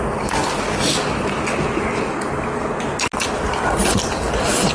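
Close-miked eating: a person chewing and smacking on mouthfuls of rice and stew, with scattered short clicks that come more often in the last second or so.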